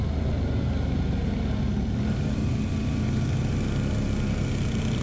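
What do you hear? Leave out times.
TGB Blade 1000 quad's V-twin engine running under way, its pitch rising and falling with the throttle.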